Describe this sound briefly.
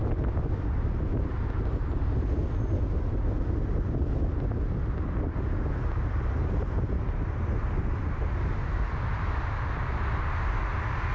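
A car driving through city traffic: a steady low road and tyre rumble with engine noise.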